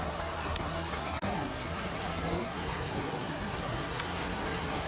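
Ferrari V8 engines pulling away at low speed: a Ferrari 348 running just before an edit cut, then a Ferrari F430 rolling out with its engine note rising and falling.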